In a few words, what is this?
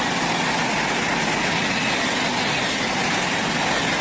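passenger train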